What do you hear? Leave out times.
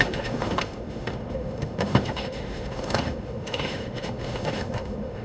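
Pen writing on paper and a paper notepad being handled, with scratching and rustling and a few sharp clicks and taps.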